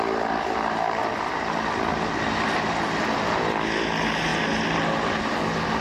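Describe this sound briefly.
Mi-24 attack helicopters flying past in a pair: a steady, loud mix of turbine whine and rotor noise.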